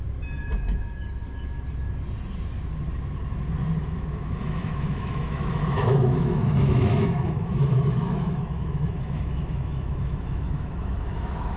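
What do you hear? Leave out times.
Street tramway heard from inside a stopped car: a steady low rumble of traffic and trams.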